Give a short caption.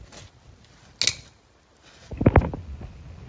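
Metal clicks and snaps from a handmade push-button, back-lock Buck-style folding knife being worked in the hand. There are a few light clicks.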